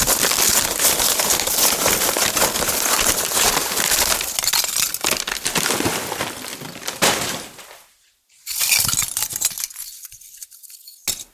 Charcoal placed into a makeshift recording bed/pallet with a fabric for dampening. Recorded with ZoomH5 at 96Hz. Raw file recordings with a bit of noise reduction.